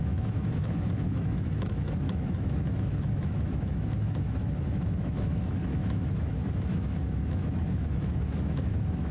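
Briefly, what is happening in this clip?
Jet engines of a Boeing 787-8 heard from inside the cabin, spooling up for takeoff.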